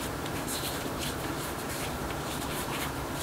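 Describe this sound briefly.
Floured hands rounding a ball of soft pretzel dough on a work surface.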